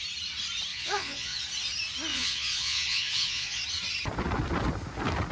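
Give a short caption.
A large flock of parrots screeching in the trees.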